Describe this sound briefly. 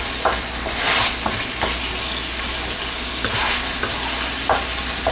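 Oil tteokbokki (rice cakes) sizzling in oil in a frying pan while a wooden spatula stirs them. Frequent short scrapes and taps of the spatula on the pan break through the steady sizzle.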